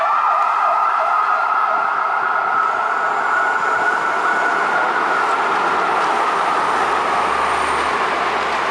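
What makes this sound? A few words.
siren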